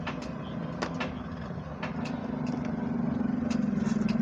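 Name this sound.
phone handling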